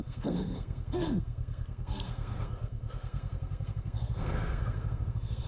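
Adventure motorcycle engine running steadily at low trail speed on dirt. A few short swooping sounds, rising then falling in pitch, come in the first second and a half.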